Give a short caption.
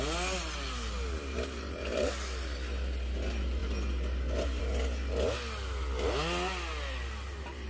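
Chainsaw revving up and falling back again and again.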